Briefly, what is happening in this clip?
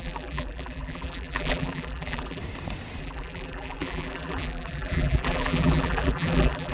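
Wind buffeting the microphone over the rolling rumble and rattle of a Trek Slash 9.8 full-suspension mountain bike descending a dirt trail at speed, with scattered small knocks from the trail.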